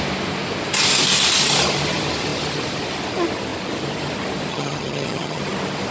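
A steady low motor hum, with a burst of hiss about half a second in that lasts about a second.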